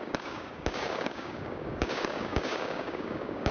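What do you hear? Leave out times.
Weco Rockstar firework cake firing an unbroken barrage.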